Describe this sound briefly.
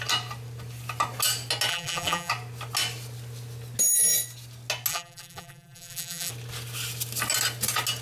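Hand wrench and ratchet working the 11 mm bolts of a drive shaft's yoke flange: irregular metallic clicking and clinking.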